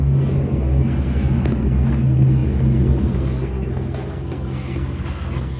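A steady low mechanical rumble, like a motor running, with a few faint sharp clicks.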